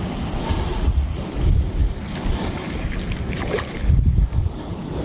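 Wind gusting on the microphone in an uneven low rumble, with a few short clicks a little past the middle as a spinning reel is wound in.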